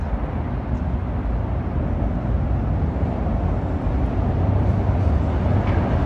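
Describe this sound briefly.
Sydney Trains electric suburban train running on a viaduct, wheels clicking over the rail.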